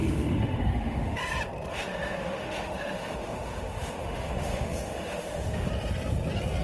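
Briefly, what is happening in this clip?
Radio-controlled scale crawler trucks driving over rocks and dirt, their electric motors and gear trains whining.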